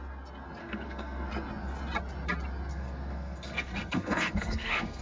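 A bunch of keys jangling, then clicking and scraping at a door lock, loudest about three and a half seconds in: the key does not work because the lock has been changed. A steady low rumble runs underneath.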